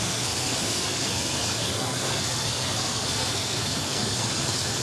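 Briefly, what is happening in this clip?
Loud, steady rush of wind and jet-engine noise inside a C-17 Globemaster III's cargo hold with the paratroop door open in flight.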